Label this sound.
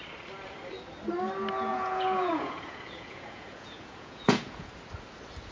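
cow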